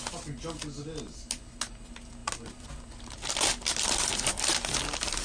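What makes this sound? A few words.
packaging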